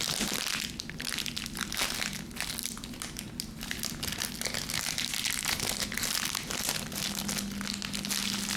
Sound effects > Objects / House appliances
Opening a USB cable wrapped in plastic Own recording, Zoom H1n recorder
bag, computer-packaging, opening, opening-plastic, packaging, plastic, rustle, rustling, usb, usb-cable